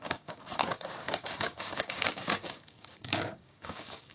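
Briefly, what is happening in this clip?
Scissors snipping through a yellow padded paper mailer in irregular cuts, with the paper crinkling and tearing as the cut envelope is pulled open.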